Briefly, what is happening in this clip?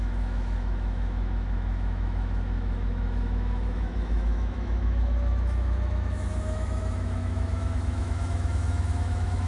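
New Jersey Transit commuter train rolling past slowly, its cars and diesel locomotive making a steady low rumble.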